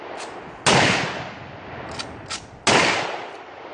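Two shots from BigHorn Armory lever-action rifles in .500 Smith & Wesson, about two seconds apart, each echoing away over about a second. Lighter sharp clicks fall between the shots as the lever actions are worked.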